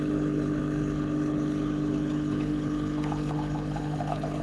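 Espresso machine's pump running with a steady buzzing hum as coffee streams into a glass. A sputtering, gurgling noise joins in about three seconds in.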